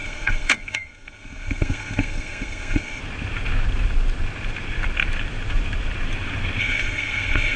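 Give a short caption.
Mountain bike descending a dirt and gravel trail: a steady rumble of tyres and wind on the helmet-mounted microphone, with frequent knocks and rattles of the bike over bumps.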